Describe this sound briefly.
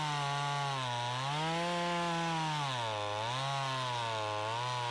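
A 5200 (52cc-class) two-stroke gas chainsaw cutting through logs at full throttle, its engine pitch sagging and recovering as the chain bogs in the wood.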